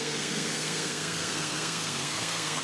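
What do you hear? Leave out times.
A light super stock Case pulling tractor's turbocharged diesel engine running hard under full load during a pull.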